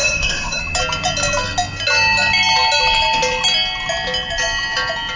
Valdidentro SO, Italia - cow bells